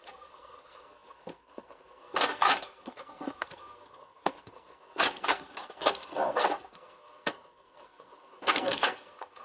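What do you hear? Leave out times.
Firewood processing machine at work.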